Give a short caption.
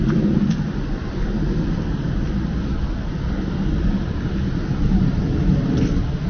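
A steady low rumble of outdoor background noise, with a few faint light ticks over it.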